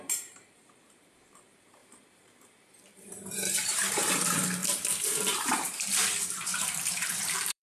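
Two sharp knocks about half a second apart near the start. From about three and a half seconds in, water runs steadily from a tap into a steel tumbler standing in a stainless steel sink, then cuts off suddenly a few seconds later.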